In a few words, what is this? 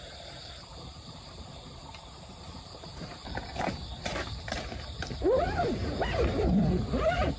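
dog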